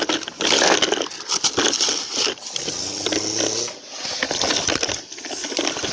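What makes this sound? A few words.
hoe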